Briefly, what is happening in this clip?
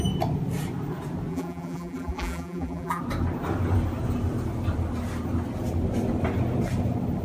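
Schindler 3300 traction elevator.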